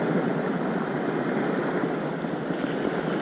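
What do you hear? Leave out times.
Sea surf washing steadily over shoreline rocks.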